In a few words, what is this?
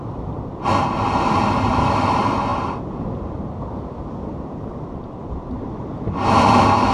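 blowhole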